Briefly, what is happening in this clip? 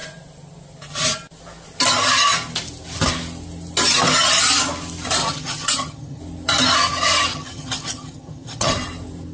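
Metal spatula scraping and tapping in a nonstick frying pan as grilled cheese sandwiches fry, with clinks of pans and utensils and some sizzling.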